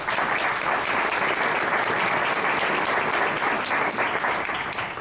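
Audience applause, starting all at once and fading away near the end.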